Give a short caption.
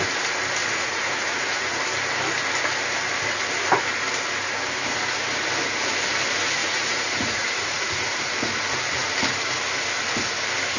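Sliced peppers and onions sizzling steadily in a hot metal frying pan, with a few short knocks.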